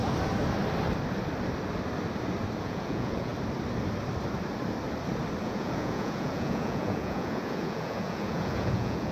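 Whitewater rapids rushing loudly and steadily around an inflatable raft as it runs through them.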